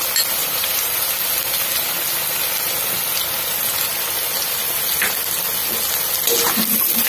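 Potato wedges frying in hot oil in a metal kadhai: a steady sizzling hiss, with an occasional faint click.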